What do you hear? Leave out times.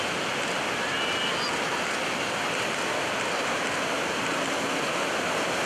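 Steady rushing noise of ocean surf and wind at the beach.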